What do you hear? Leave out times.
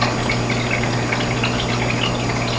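Aquarium filter running: water trickling and dripping steadily back into the tank, with many small splashes over a steady low hum.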